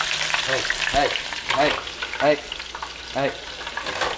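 Breaded fish pieces deep-frying in the basket of an electric deep fryer: the oil bubbles and crackles steadily. About half a dozen short pitched sounds that rise and fall sit over the frying.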